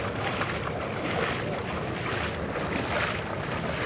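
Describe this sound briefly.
Wind buffeting the microphone over a steady splashing of water, from hunters wading knee-deep through a shallow flooded pond.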